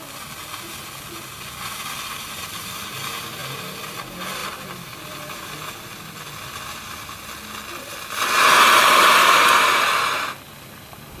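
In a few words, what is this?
burning powder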